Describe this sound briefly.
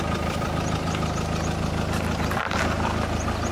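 Car tyre slowly rolling over and crushing food on asphalt over a car's steady idling engine hum, with scattered crackles and squelches.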